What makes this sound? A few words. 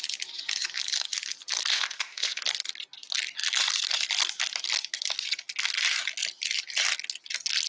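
card pack wrapper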